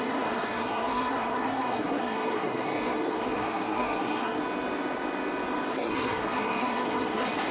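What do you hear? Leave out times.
Makplast 350 g plastic injection moulding machine running: a steady hum with several fixed tones from its hydraulic pump and motor.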